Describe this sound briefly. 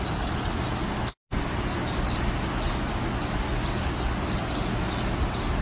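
Birds chirping and twittering over a steady background hiss.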